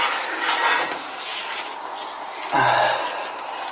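Soft rustling of handling and clothing in a small room, then a brief voiced exhale, a short grunt from the man leaning over the engine, about three seconds in.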